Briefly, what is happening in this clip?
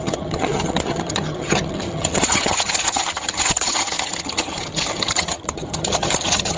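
Clear plastic bag of small plastic toy bricks being handled and opened: crinkling of the thin bag with scattered clicks and rattles of the bricks.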